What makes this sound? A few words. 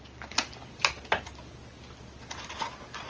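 craft handling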